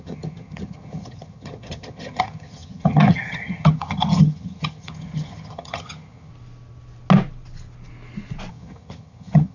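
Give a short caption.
Hands opening a cardboard trading-card box: irregular scrapes, rustles and knocks as the box is handled and its flap pulled open.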